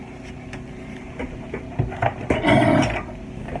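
A few small clicks from a hobby knife and a plastic model part being handled, with one short cough about two and a half seconds in.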